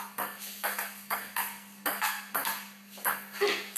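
A table tennis rally: the ball clicks sharply off the table and the paddles, about a dozen quick hits a few tenths of a second apart.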